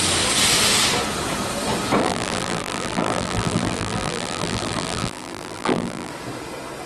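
A departing steam locomotive hisses loudly, and the hiss drops away about half a second in; its carriages roll past with a low rumble and two sharp clanks of wheels over rail joints. A single knock follows near the end.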